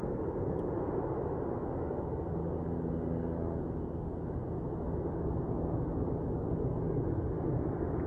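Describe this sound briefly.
Boeing 747-8 freighter's four GEnx turbofan engines: a steady, low jet-engine rumble as the airliner climbs away after takeoff.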